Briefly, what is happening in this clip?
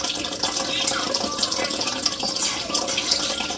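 Water trickling and splashing steadily in a small turtle tank, with many small irregular drips.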